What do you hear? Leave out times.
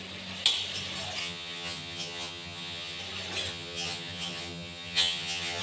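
Metal spatula stirring and scraping taro-leaf curry around a kadai, with irregular scrapes and clinks against the pan over a low sizzle.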